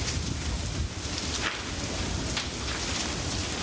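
A large building fire burning: a steady rushing noise of flames with a heavy low rumble and scattered crackles and pops.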